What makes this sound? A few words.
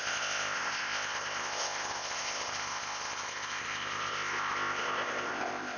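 van engine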